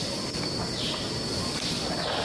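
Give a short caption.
Outdoor ambience: a steady high insect drone, with birds giving many short falling chirps and a few sharp clicks.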